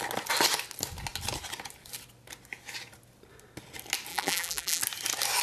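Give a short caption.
Foil trading-card pack wrapper crinkling as it is handled and pulled out of its cardboard box.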